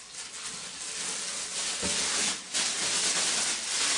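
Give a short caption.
Clear plastic protective bag crinkling and rustling as it is pulled off a computer case, in uneven bursts.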